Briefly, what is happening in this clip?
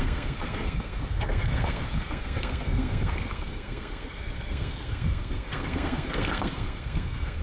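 Mountain bike riding down a dirt trail: wind buffeting the microphone and tyres rumbling over the ground, with scattered rattles and knocks from roots and bumps through the bike.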